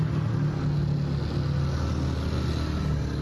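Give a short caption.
A motor vehicle's engine running loud and close, its low hum shifting in pitch as it revs, with road traffic noise around it.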